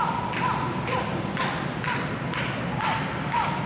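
Rhythmic hand clapping, about two claps a second, cheering on a dog pulling a weighted cart. A steady high tone runs underneath.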